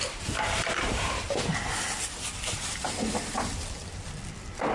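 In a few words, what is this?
hand tool work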